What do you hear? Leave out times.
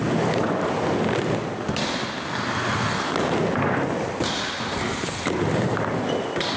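Skateboard wheels rolling through a plywood bowl in a steady rumble.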